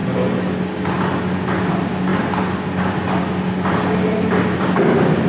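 Table tennis rally: the celluloid-type ball clicking off rubber bats and bouncing on the table in a quick, uneven series of sharp ticks, with a louder thud about four and a half seconds in. A steady low hum runs underneath.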